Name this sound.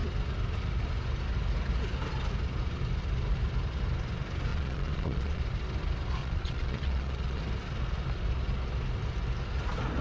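boat engine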